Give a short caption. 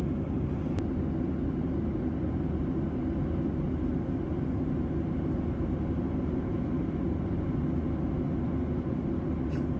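Boeing 737-800 cabin noise in flight: a loud, steady low drone of engines and airflow with no change in pitch.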